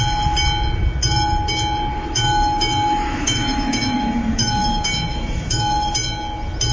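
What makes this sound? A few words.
crossing bell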